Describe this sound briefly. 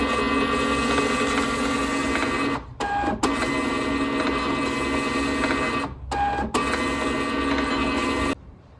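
Desktop thermal label printer running as it feeds out barcode shipping labels: a steady mechanical whine in three runs.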